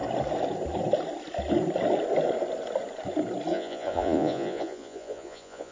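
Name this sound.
underwater bubbles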